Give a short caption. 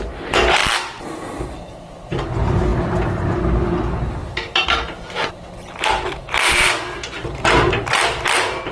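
Aluminium extrusions and a sheet-metal side plate knocking and clicking against each other as they are fitted and screwed together.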